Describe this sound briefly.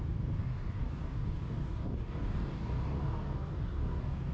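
Steady low noise of a motorcycle ride through dense, slow city traffic, the bike and the surrounding cars and motorbikes blended together.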